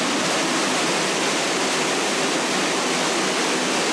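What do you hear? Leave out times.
An IRT 1-train subway train running past the platform, a dense steady rumble of wheels and running gear.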